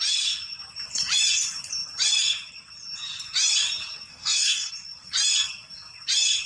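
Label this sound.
animal call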